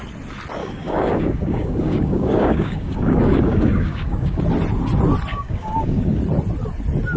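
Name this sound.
wind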